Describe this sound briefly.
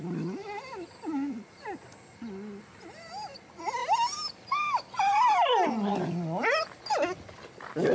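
Dogs growling and whining at each other in a tense standoff.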